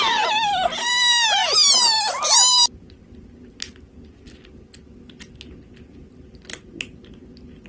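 A very young kitten crying loudly in a quick string of high-pitched mews while it is wiped with a tissue to make it toilet. About three seconds in the cries cut off, and soft scattered crunching clicks follow: a kitten chewing dry kibble from a bowl.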